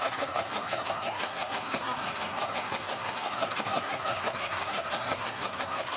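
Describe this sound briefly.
Electric chaff cutter running steadily while green fodder is fed through and chopped by its flywheel blades, a loud machine noise with a fast, even rhythm.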